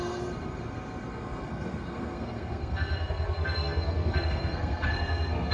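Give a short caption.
Amtrak passenger train with a Siemens Charger SC-44 diesel locomotive passing.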